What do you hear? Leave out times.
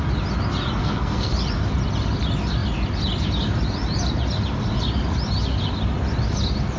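Many small birds chirping in the trees, a dense run of short, high calls all through, over a steady low background rumble.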